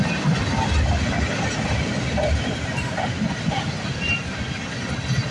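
Tank cars of a freight train rolling past: a steady rumble of steel wheels on the rails.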